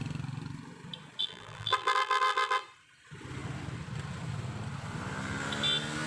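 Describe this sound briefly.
Scooter engine and road noise while riding.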